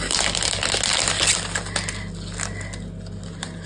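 Clear plastic packet crinkling in the hands as paper die cuts are pulled out of it. The crinkling is busy for the first second and a half, then dies down to a few light rustles.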